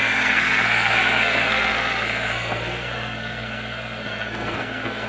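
Excavator's diesel engine running steadily as the arm swings and dumps a bucket of clay mud, with a higher whine over it that eases off about halfway through.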